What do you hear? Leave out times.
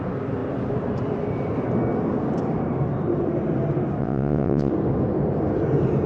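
Indistinct chatter of other visitors over the steady background hum of a large exhibition hall.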